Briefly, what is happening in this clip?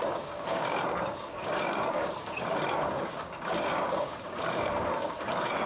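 Semi-trailer landing gear being hand-cranked in high gear to raise the legs.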